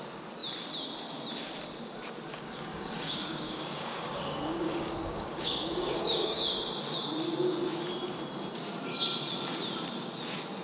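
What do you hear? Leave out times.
Birdsong.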